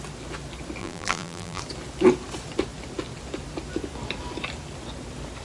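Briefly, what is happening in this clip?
A person chewing food close to the microphone: faint, scattered wet mouth clicks and smacks, a few louder than the rest, over a quiet room.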